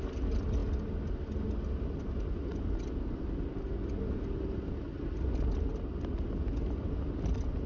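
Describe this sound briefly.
Car driving along a road, heard from inside the cabin: a steady low rumble of engine and tyres on the pavement, with a few brief clicks.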